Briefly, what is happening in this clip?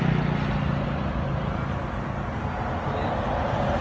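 Motor vehicle running nearby.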